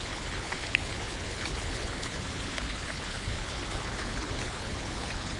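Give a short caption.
Steady rain falling, an even hiss with individual drops ticking sharply here and there.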